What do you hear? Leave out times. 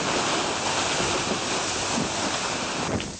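Water rushing and spraying past the hull of a Gunboat 66 sailing catamaran at speed, with wind buffeting the microphone.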